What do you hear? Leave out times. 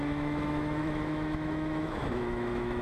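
Tuned two-stroke Vespa engine (PX 150 bottom end with a Quattrini M1X 172 cc cylinder and 60 mm long-stroke crank, Falk Elron expansion pipe) pulling hard under way.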